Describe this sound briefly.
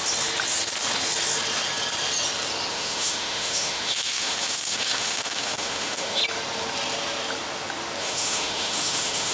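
Small birds bathing in a shallow bird bath, flicking their wings in the water.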